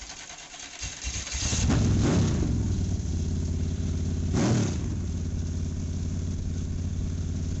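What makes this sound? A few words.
motorcycle engine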